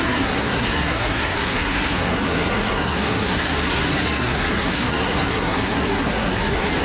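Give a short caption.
Four-stroke Briggs & Stratton LO206 kart engine running hard at racing speed, heard loud and steady from on board the kart, with other kart engines close by.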